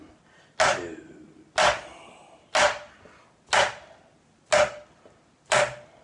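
Drumsticks playing slow flams on a drum practice pad: both sticks come down almost together, about one flam a second, seven in all. The sticks land at different heights, with the leading stick alternating between hands, so each flam has one accented note.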